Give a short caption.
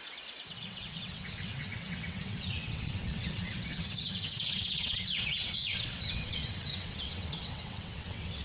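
A songbird singing in three bouts of fast trilled notes that step down in pitch.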